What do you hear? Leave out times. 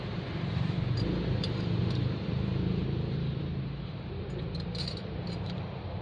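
Metal spoon and fork clinking lightly now and then against a glass plate while eating, over a steady low rumble that swells and fades a couple of times.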